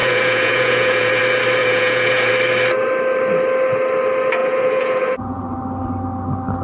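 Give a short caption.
Electric arc welding on steel plate.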